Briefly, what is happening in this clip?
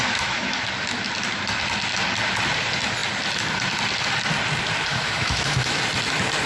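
HO-scale model of a Rhaetian Railway Glacier Express train running past on model track: fast, irregular clicking of the wheels over the rails above a steady low rumble.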